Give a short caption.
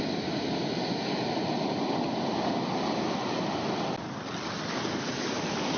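Large typhoon-swell ocean surf breaking and washing ashore: a continuous rush of white water.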